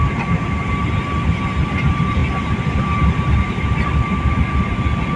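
Airliner cabin noise: a steady low rumble of engines and airflow, with a thin, steady high whine running through it.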